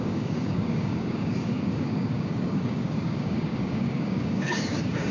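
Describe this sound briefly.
Steady low rumble inside the passenger car of an N700 series Shinkansen running on the line. A single sharp knock.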